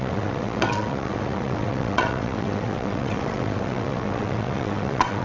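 Steady low background hum with three light clinks, about a second, two seconds and five seconds in, as a silicone pastry brush is worked in a bowl of sugar syrup and over sponge cake strips.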